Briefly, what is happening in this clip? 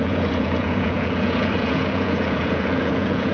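Ship engines running, a steady low drone with a constant hum underneath.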